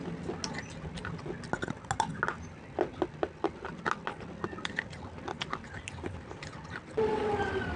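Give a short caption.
Baked clay being bitten and chewed: pieces of a terracotta gullak (clay piggy bank) breaking between the teeth in an irregular run of sharp cracks and crunches.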